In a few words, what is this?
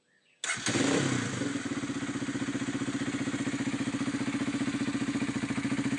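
motorcycle exhaust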